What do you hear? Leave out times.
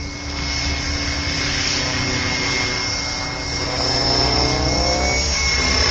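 Align T-Rex 600 RC helicopter in flight: a thin, high-pitched whine from its motor and rotors that shifts slightly in pitch.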